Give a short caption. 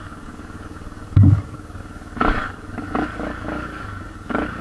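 Yamaha TT600R enduro motorcycle's single-cylinder engine running at low speed up a rocky trail, with sharp knocks now and then as the bike strikes stones.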